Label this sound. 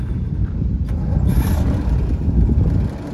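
tractor engine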